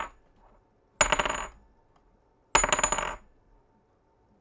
Sound effects > Objects / House appliances
A shotglass being dropped. No break.